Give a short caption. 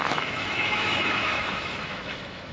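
Electric motorcycle's brushless DC (BLDC) motor whining as the bike approaches and passes close.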